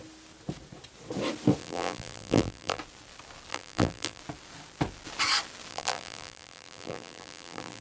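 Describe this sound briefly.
Handling noise from a laptop's AC power adapter cable and plug on a wooden desk: scattered clicks, rubbing and rustles.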